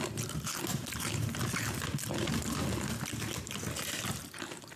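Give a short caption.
Biting and chewing crunchy orange snack sticks.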